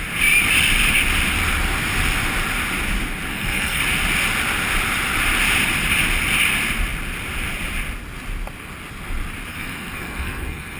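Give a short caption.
Wind rumbling on the microphone of a camera moving fast downhill, with the hiss of snow under the rider's board or skis swelling and fading as the turns are carved through powder.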